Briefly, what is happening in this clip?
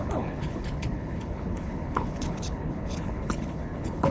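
Tennis balls struck by rackets in a rally.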